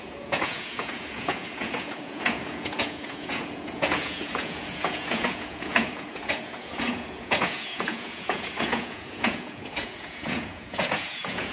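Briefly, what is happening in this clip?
Fully automatic plastic blister edge-folding machine running, with constant clicking and clacking of its moving parts.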